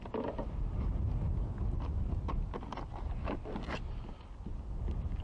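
Wind buffeting the microphone as a steady low rumble, with a run of sharp clicks and light rattles from hands handling fishing tackle, loudest in the middle.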